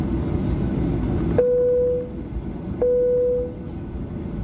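Two single-tone chimes from the Boeing 737-800's cabin chime system, about a second and a half apart, each ringing out briefly at the same pitch. Under them runs the steady rumble of the taxiing jet.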